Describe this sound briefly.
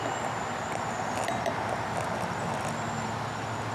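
Water poured slowly from a plastic pitcher into a tall glass of red foaming hydrogen-peroxide and yeast mixture, faint under a steady outdoor hiss, with a few light clicks.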